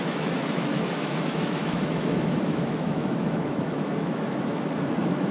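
Ocean surf breaking on a sandy beach: a steady wash of noise. A low rumble joins near the end.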